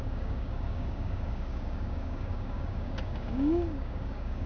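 Low, steady rumble inside the cabin of a Jeep Renegade driving on its 1.3 turbo engine. A short rising-then-falling tone comes about three and a half seconds in.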